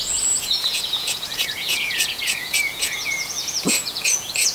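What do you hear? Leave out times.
Songbirds singing continuously.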